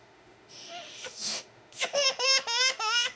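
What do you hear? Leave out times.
Baby laughing.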